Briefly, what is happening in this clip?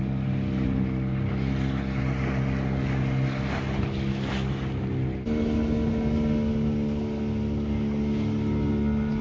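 Motorboat engine running steadily at a constant note.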